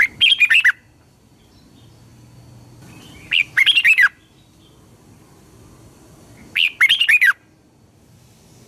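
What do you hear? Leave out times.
Red-whiskered bulbul singing.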